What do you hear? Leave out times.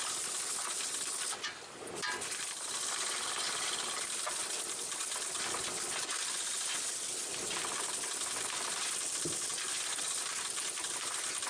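Aerosol spray can hissing as it sprays the cast iron T-slot table.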